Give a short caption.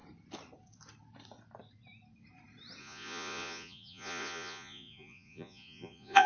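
A phone's notification chime.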